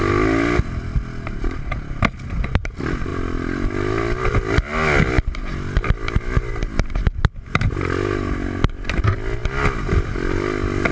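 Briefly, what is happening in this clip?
125cc Stomp pit bike's single-cylinder four-stroke engine, running a big Keihin race carburettor and a big-bore exhaust, revving up and dropping back over and over as it is ridden along a rough dirt track. Clattering knocks from the bike come through the engine note throughout.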